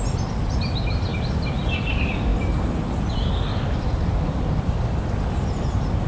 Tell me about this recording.
On the Broad Walk in Regent's Park, London. Birds, runners, planes above, a fountain in the distance.